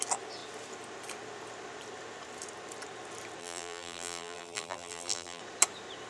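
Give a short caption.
Open-mouthed gum chewing close to the microphone.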